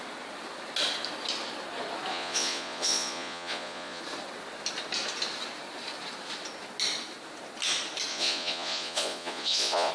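Irregular small clicks and taps of hairdressing tools such as a comb and clips being handled at a mannequin head, with a few louder knocks.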